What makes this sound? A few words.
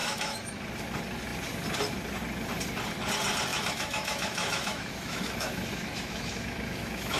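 hydraulic breaker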